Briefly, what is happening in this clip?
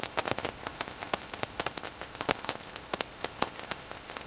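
Rain, with a faint steady hiss.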